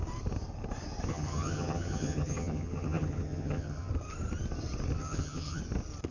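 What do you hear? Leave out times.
Kyosho Mini-Z RC car's small electric motor whining, its pitch rising and falling with the throttle, over a steady low rumble from the drivetrain and tyres, picked up by a camera mounted on the car itself.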